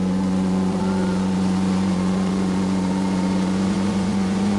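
Ski boat engine running steadily at speed while towing a rider on the rope: a loud, even drone that holds one pitch.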